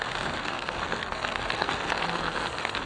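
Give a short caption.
Heavy monsoon rain pelting a car's windshield and roof, heard from inside the moving car along with the hiss of tyres on the wet road.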